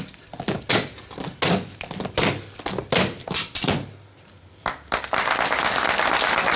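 Sharp slapping strikes of Cretan dancers in the pentozali, about six loud hits at uneven spacing, then a short pause and two last hits. Applause from the audience breaks out about five seconds in.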